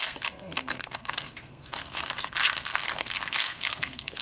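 Clear plastic wrap and foil toy packaging crinkling and crackling as hands handle and pull it open, easing briefly about two seconds in.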